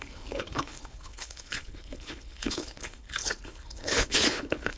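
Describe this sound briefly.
Close-miked bites and chewing of crispy fried chicken coated in cheese powder, with repeated loud crunches of the crust between quieter chewing.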